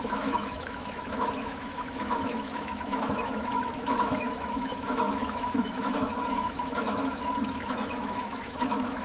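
Water streaming from a plastic tube and splashing onto muddy toy vehicles and wet ground, over a steady hum.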